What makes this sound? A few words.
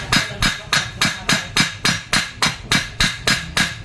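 hammer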